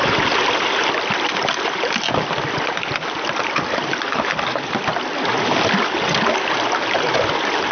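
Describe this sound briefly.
Small rocky stream trickling and splashing over stones, with repeated sharp clinks and splashes as aluminium drink cans are set down in the water among the rocks to cool.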